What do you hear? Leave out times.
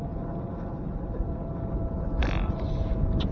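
Wind rumbling on a bicycle's handlebar-mounted camera microphone as the bike rides across beach sand.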